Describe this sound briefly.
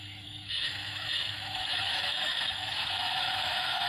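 A toy Mustang GT's built-in sound module playing a recorded car engine running and revving through its small speaker.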